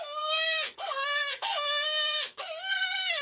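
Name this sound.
predator call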